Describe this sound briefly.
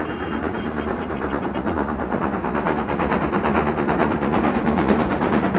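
GWR Castle class four-cylinder 4-6-0 steam locomotive passing at speed with a train of coaches, its exhaust beating fast.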